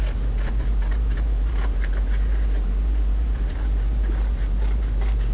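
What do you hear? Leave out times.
Pencil and ruler on cardboard, marking measurements: short, irregular scratches and light taps that come in two spells. A steady low electrical hum runs underneath.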